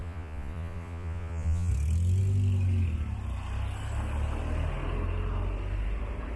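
Street traffic: a motor vehicle's engine running, growing loudest about one and a half to three seconds in as it passes, its pitch rising and then falling, with a hiss continuing after it.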